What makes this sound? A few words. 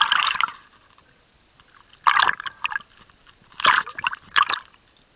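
water splashing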